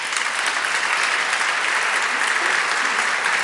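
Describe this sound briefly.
Audience applause: many people clapping at once, steady and dense.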